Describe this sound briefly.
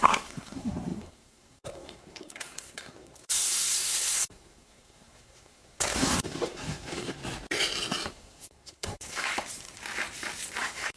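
A string of short steak-preparation sounds cut together: crackly tearing and crunching as ribeye is handled and sliced.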